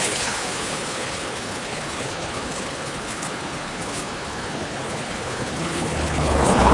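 Steady rushing of water pouring over a weir, with a low rumble building near the end.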